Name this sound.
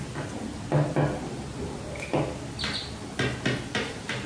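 duckling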